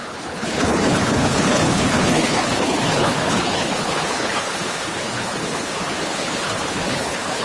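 Ocean surf washing onto a beach: an even rush of water that swells up about half a second in and then holds steady.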